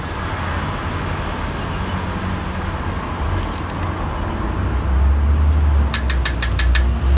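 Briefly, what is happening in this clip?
Small bits of tool steel and saw-blade slivers clinking against each other and against a stainless steel tube as they are handled and packed into it: scattered light clicks.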